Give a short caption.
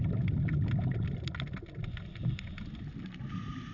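Underwater sound of a scuba diver breathing on a regulator, heard through a GoPro housing.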